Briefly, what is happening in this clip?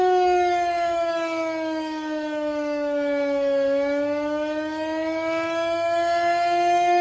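Federal Signal Model 5 mechanical fire siren sounding a wail.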